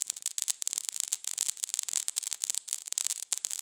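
Dense, irregular crackling made of many rapid sharp clicks, with most of the energy high up.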